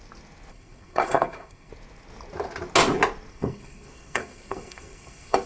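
A few separate sharp clacks and knocks of ceramic and wood, the loudest about two and a half seconds in. A ceramic spoon is set down on the wooden counter after salt is sprinkled in, then a wooden spatula knocks against a nonstick frying pan as the stir-frying starts again.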